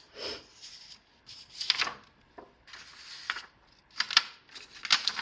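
Sheets of construction paper being handled on a wooden floor: a series of short rustles, light scrapes and clicks, spaced irregularly.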